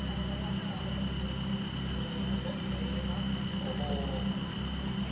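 Off-road 4x4 competition vehicle's engine running steadily at low revs, with a low, even drone and no revving.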